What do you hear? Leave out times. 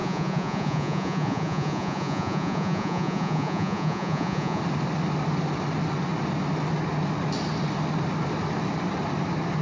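A fire engine's heavy diesel engine running steadily.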